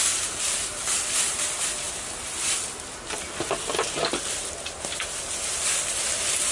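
Dry grass thatch rustling and crackling as long wooden poles are laid and dragged across it, with a few short, sharp sounds about halfway through.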